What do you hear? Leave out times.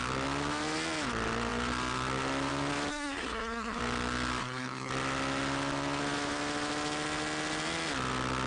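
Yamaha Scorpio's single-cylinder four-stroke engine pulling at full throttle. It revs up through the gears.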